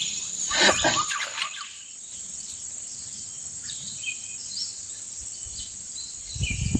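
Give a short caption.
Rural outdoor ambience: a steady high insect drone with scattered short bird chirps.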